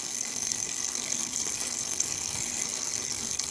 Bicycle Sound Take 1
Closeup sound of a bicycle chain.
Sanken Cos11
Wisycom MTP41 Transmitter
Wisycom MCR42 receiver
SoundDevices 633 Recorder
effect, gear, sound, pedals, Bicycle, noise, running